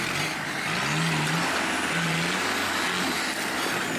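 Modified off-road pickup truck's engine revving hard under load on a steep dirt climb, in about four bursts, its pitch rising and holding, then dropping between them.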